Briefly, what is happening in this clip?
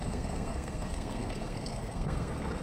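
Steady hiss of a gas stove burner heating a wok of water set up as a steamer.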